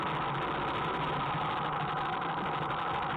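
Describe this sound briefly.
Trail motorcycle engine close to the microphone, running steadily at low revs with no big revs up or down.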